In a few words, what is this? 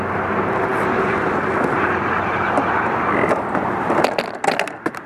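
wind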